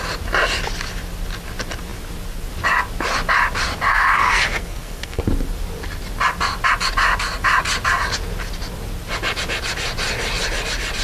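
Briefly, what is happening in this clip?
Sanding block with sandpaper rubbed back and forth over small balsa wood fin pieces. The strokes are quick and rasping, and they come in several bouts with short pauses between.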